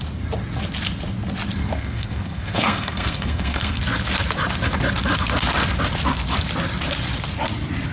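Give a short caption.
A dog panting as it sniffs and pushes through leafy ground cover, with scattered short clicks and rustles.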